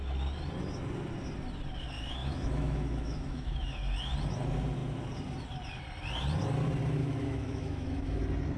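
A V8 Ford Mustang GT revs about three times as it pulls away at low speed, a deep exhaust rumble swelling with each blip. A high whine dips and climbs with each rev.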